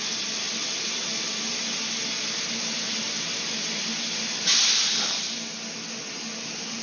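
Steady hiss of compressed air from the pneumatic vacuum suction-cup grippers holding the aluminium sheet, over a faint low hum. About four seconds in comes a short, louder burst of air, after which the hiss settles a little quieter.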